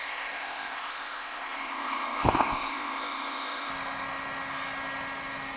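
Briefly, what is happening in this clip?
Handheld electric heat gun blowing steadily with a motor hum while it heats the shoe polish on a leather boot to melt it into the leather.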